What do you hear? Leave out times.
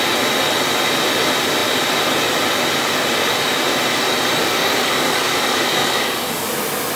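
Gas torch flame running steadily as it heats a joint for silver soldering.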